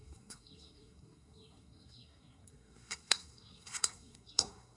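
A plastic wiffle ball bouncing on pavement: three sharp clicks about three seconds in, each closer to the last than the one before, the first the loudest. Under them, steady wind noise and faint bird chirps.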